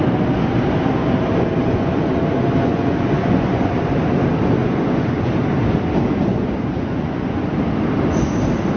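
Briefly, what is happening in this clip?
521-series electric multiple-unit train running at a station platform: continuous rumble of wheels on rail and running gear.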